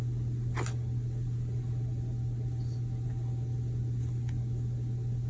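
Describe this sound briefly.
A steady low hum.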